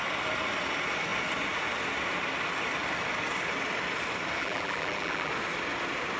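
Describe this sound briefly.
Steady din of a busy model train show hall, with model trains running on the operating layouts under the general hall noise.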